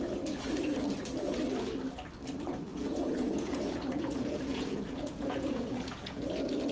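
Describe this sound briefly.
A flock of domestic pigeons cooing continuously, many birds' coos overlapping.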